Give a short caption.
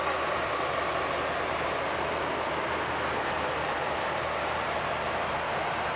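A 1979 Chevrolet C10's 350 cubic-inch V8 idling steadily under the open hood.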